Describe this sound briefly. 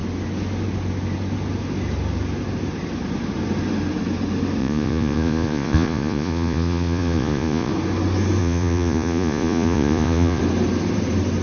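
Heavy diesel trucks and other traffic on a steep mountain hairpin road, engines running with a steady low drone; a motorcycle and a van pass among the trucks.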